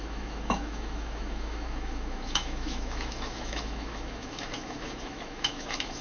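A spoon stirring gram flour and water into a paste in a stainless steel bowl, with a handful of sharp clinks of the spoon against the bowl: one about half a second in, a louder one near the middle, and several close together near the end.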